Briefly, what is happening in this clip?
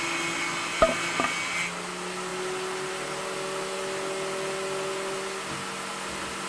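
Small electric motor spinning the cutting disc of a homemade miniature saw, a steady whine, as it cuts through thin sticks of wood.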